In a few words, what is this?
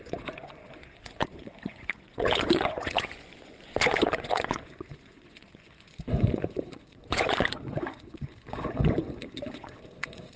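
water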